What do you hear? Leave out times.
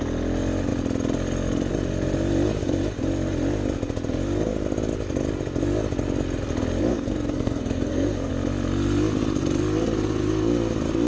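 Two-stroke enduro dirt bike engine running hard, heard from the bike itself, its pitch rising and falling with the throttle.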